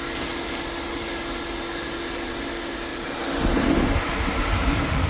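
Craftsman V20 compact battery fan running steadily: an even airy whir with a steady hum in it. About three and a half seconds in, a louder low rumble joins as the fan is picked up and handled.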